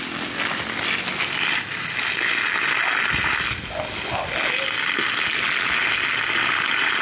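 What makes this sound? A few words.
garden hose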